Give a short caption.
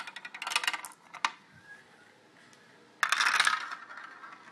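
Marbles running through a marble run: an irregular string of sharp clicks and clacks as they hit the track and each other.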